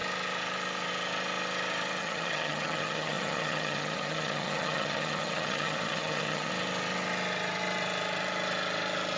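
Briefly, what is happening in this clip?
Wilesco D24 model steam engine running steadily, a fast continuous chuffing and mechanical clatter as it drives a small generator by a belt.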